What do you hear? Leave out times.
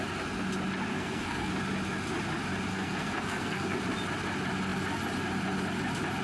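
HBXG crawler bulldozer's diesel engine running steadily under load as the blade pushes soil, with a low, pulsing engine note.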